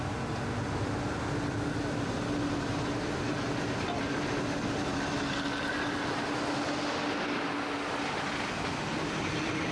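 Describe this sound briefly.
Ex-JNR KiHa 28 and KiHa 52 diesel railcars idling with a steady engine drone.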